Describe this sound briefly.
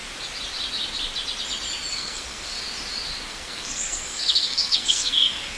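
Small songbirds chirping and trilling in quick, high-pitched notes that come and go over a faint background hiss.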